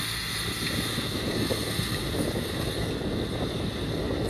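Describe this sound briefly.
New Holland tractor's diesel engine running steadily under load as it pulls a cultivator through dry soil, with gusts of wind buffeting the microphone.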